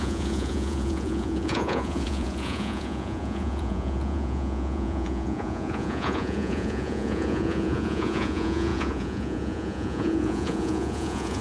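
Mini excavator's engine running steadily with a hum, while its bucket dumps loose soil that pours and crumbles onto the backfill pile. A few sharp clanks from the bucket and linkage.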